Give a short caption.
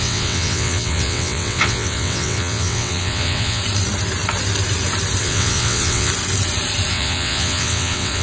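Steady low mechanical hum of a kitchen appliance running while cooking, with a few sharp clicks of a utensil against the pan and the corned beef tin.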